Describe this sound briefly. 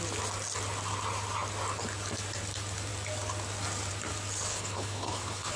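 Old English Sheepdog puppy eating soft wet food from a stainless-steel bowl: faint, irregular chewing with scattered sharp clicks.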